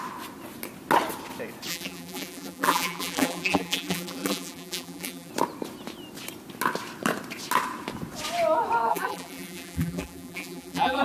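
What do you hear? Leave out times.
Pickleball rally.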